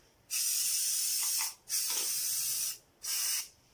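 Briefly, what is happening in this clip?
An aerosol can of clear gloss sealant spraying in hisses.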